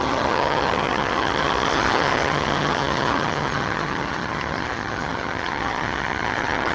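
Steady hiss of road traffic on an urban street, with no single vehicle standing out.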